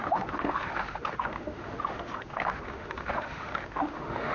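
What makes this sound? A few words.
kayak paddle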